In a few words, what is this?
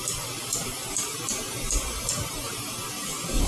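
computer mouse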